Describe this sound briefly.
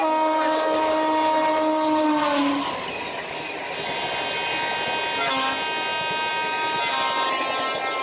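Indian Railways WAP-4 electric locomotive sounding its horn in several long blasts.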